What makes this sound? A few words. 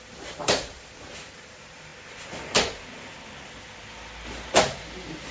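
kick impact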